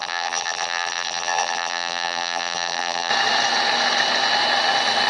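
Small electric food chopper switched on and running at a steady high whine, its blades grinding red chillies, shallots and garlic into a spice paste.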